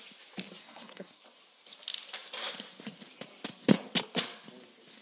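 Tabletop gooseneck microphone being handled: scattered light clicks and rustles, then a sharp loud bump about four seconds in and a smaller one just after.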